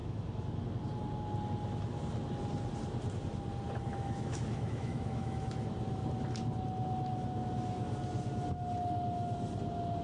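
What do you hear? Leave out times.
Copenhagen S-tog electric commuter train heard from inside the carriage: a steady rumble of wheels on rail, with a few clicks.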